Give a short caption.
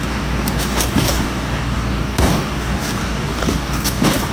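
Bare hands and feet thudding onto a foam block and padded floor mat during repeated handstand kick-ups and landings.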